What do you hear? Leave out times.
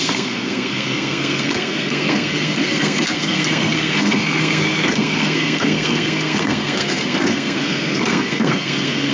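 Rear-loader garbage truck's diesel engine running, with the hopper being loaded by hand and repeated sharp bangs and knocks as bins are tipped and trash is packed.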